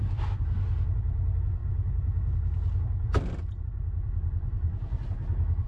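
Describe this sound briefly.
Polaris side-by-side UTV engine running with a steady low drone as the machine rolls across sand.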